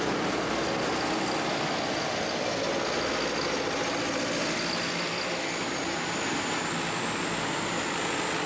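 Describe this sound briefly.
Diesel engines of modern farm tractors (New Holland and John Deere) running steadily as they drive past one after another.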